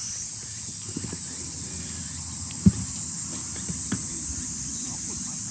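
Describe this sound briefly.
Steady, high-pitched outdoor insect drone.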